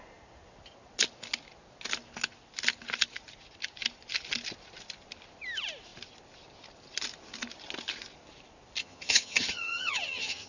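Bull elk in brush: a run of sharp twig and branch cracks, then two bugles near the end, each a high whistle that falls away into lower grunting notes.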